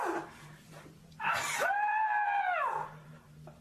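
A man crying out in pain from a cyst behind his ear being squeezed. A cry trails off just after the start, then a long, high wail rises and falls for about a second and a half.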